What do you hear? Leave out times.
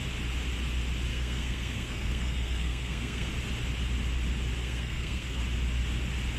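Steady drone of a boat's engine under the rush of its churned-up wake.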